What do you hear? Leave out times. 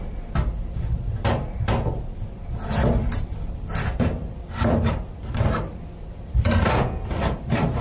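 Kitchen knife slicing burdock root on a cutting board: irregular knocks of the blade against the board, mixed with a few longer scraping strokes.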